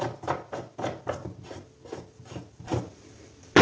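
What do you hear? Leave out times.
The wooden handle of a homemade table saw fence is spun on its threaded rod, giving a long run of quick wooden and metal clicks and rattles from the threads.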